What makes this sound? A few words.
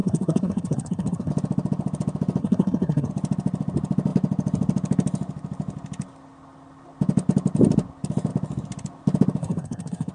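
sponge dabbing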